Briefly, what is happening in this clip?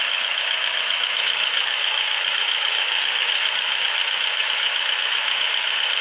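Small engine idling steadily.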